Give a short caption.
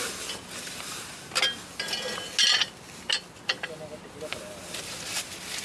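A few sharp metallic clinks and knocks of camp cookware being handled.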